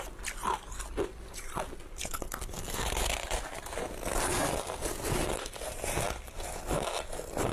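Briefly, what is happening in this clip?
Close-miked crunching of packed crushed ice being bitten and chewed.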